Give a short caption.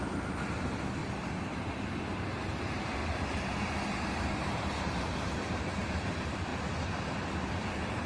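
BNSF diesel locomotive's horn sounding in separate blasts.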